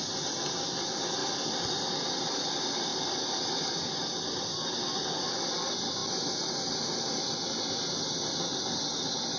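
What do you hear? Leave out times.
Compressed-air-blown LPG torch, a modified AC brazing torch, running steadily on a crucible: an even hissing rush of flame and air while it heats burnt phone flex circuits to melt them into metal.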